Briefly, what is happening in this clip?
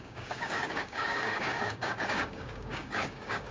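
Epson WorkForce WF-5620 inkjet printer printing, its printhead carriage running back and forth across the page in repeated passes with a steady whir and dense clicking as the paper feeds through.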